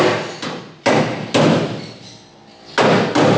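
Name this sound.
hammer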